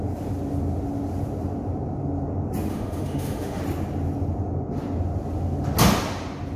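Steel locker door shut with a single sharp metallic bang about five and a half seconds in, over a steady low hum.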